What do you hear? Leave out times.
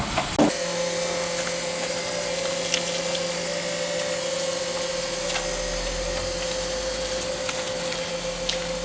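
Small electric forklift running with a steady motor whine as it carries a load on its forks.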